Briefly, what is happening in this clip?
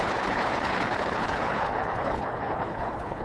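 Wind buffeting the microphone of a camera mounted on a moving motorcycle, with road noise, as a steady rushing noise.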